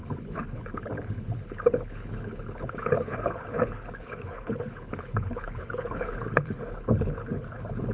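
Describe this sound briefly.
Water rushing and splashing against the hulls and outrigger floats of a Hobie Tandem Island trimaran under sail.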